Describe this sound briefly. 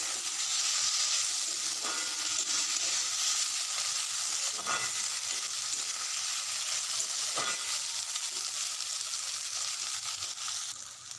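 Chopped tomatoes sizzling in hot oil in a metal kadai.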